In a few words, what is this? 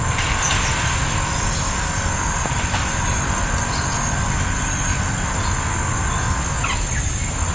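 insects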